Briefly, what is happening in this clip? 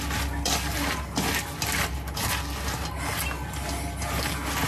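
Hands tossing and rubbing cabbage leaves in red pepper seasoning inside a stainless steel colander: crinkling, squishing leaves with many irregular light taps and scrapes against the metal.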